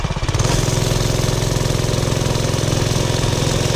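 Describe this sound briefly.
Briggs & Stratton 6.5 hp Intek OHV single-cylinder engine of a homemade mini bike running steadily under throttle while riding.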